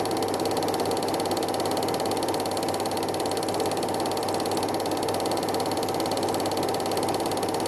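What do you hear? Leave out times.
Cine film projector running steadily: an even mechanical noise with a constant hum that does not change.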